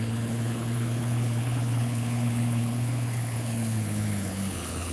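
Cabover semi truck's diesel engine running hard under heavy load as it pulls a weight sled, a loud steady drone. Near the end its pitch sags a little and the sound eases off as the truck slows under the sled.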